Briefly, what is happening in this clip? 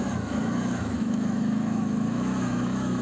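ATV (quad bike) engine running under load while driving through snow, its note dipping and rising with the throttle several times.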